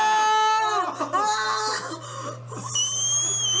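High-pitched screaming in disgust at a pimple being squeezed. A long held scream opens it, shorter cries follow, and a very high, thin shriek comes near the end.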